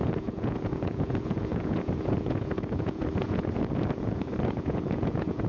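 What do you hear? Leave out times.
Small boat's outboard motor running steadily, with wind buffeting the microphone and water rushing past the hull.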